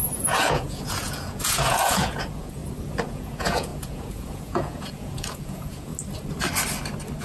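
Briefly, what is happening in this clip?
Handling noises as a leather wallet and its small cardboard slide-out box are moved and set down on a wooden shelf.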